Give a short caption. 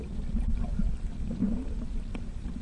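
Muffled underwater sound picked up by a submerged camera.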